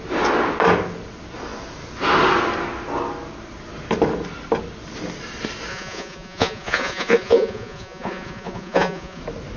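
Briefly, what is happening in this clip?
A steel dagger and a small wooden handle piece being handled on a workbench: scattered sharp knocks and clicks.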